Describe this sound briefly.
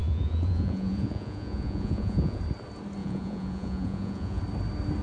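A vehicle running.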